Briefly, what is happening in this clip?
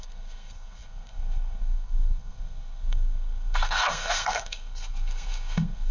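Hands handling unboxing packaging: light clicks.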